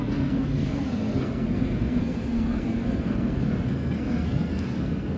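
A steady, low engine-like drone.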